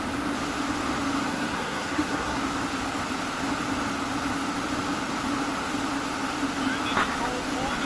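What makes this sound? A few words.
shovel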